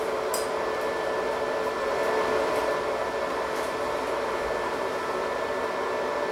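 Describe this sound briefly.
Stick welding tack welds on a steel-tube frame.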